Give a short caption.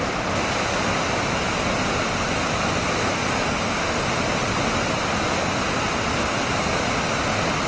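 Christine Falls, a waterfall plunging through a narrow rock gorge, rushing in a steady, loud wash of water noise.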